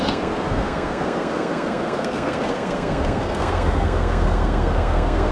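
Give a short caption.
Shallow, rocky river current running over a riffle: a steady rush of water.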